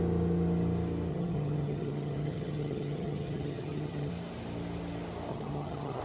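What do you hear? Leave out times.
Grand piano's final chord ringing out and slowly dying away, held by the sustain pedal.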